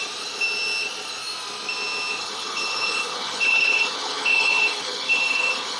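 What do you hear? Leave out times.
RC mine dump truck's sound module playing a reversing alarm as the truck backs up.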